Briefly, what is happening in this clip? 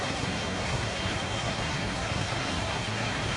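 Loud, steady rush of fast-flowing floodwater.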